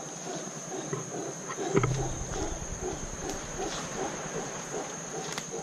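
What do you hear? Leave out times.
Wild animal calls in the rainforest.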